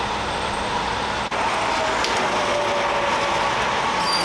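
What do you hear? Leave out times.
Heavy wrecker's diesel engine running steadily under a rumbling noise, with a faint whine drifting in pitch.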